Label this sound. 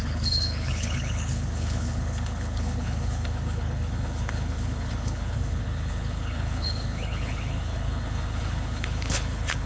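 excavator engine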